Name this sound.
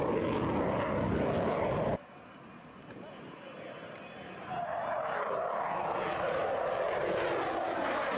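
jet engine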